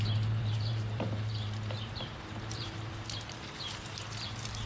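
Water jet from a spray wand spattering against the underside of a push mower deck, with irregular patter over a steady low hum.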